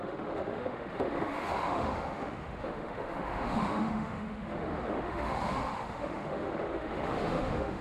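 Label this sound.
rain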